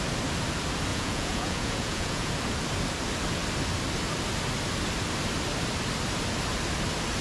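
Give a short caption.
Manavgat Waterfall, the Manavgat river falling over a low cliff, making a loud, steady rush of water.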